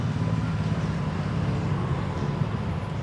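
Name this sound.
engine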